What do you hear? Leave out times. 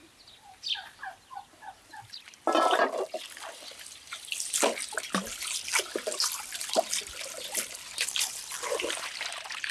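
Water from a garden hose splashing into an enamel basin while raw meat is rinsed and turned by hand, with wet slaps and knocks. Birds chirp briefly before the water starts and again after it stops.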